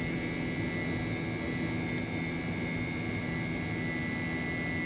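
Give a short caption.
Cabin noise of a Boeing 737-800 climbing after takeoff, heard from a seat near the front: a steady rush of air and CFM56-7B engine noise with a thin high whine.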